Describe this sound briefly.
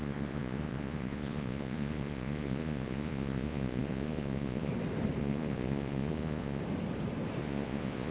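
Ocean surf breaking steadily on a sandy beach, mixed with low wind rumble on the microphone.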